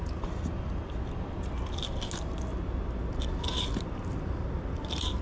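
Knife cutting and scraping along a barracuda's flesh and backbone while filleting it, with a few short scrapes about two seconds in, near four seconds and near the end.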